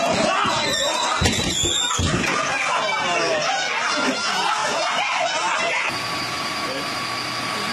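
Excited yelling, screaming and laughter from a couple of people as a man is thrown off a home treadmill, with two heavy thumps about one and a half and two seconds in from his body hitting the machine and floor. About six seconds in, the sound cuts to a steady hum with a faint high whine.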